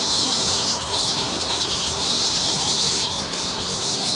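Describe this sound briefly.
Backyard songbirds chattering and calling in a dense, continuous high-pitched chorus over a steady background hiss.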